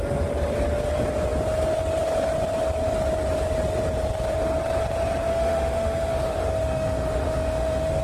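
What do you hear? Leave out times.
Military helicopter in flight, heard from on board: a steady turbine whine that rises slightly in pitch, over a heavy low rotor drone.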